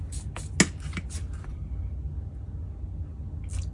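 A few small crackles and clicks, the sharpest just under a second in, as 60/40 rosin-core solder is fed onto a hot soldering iron tip to tin it. A steady low hum runs underneath.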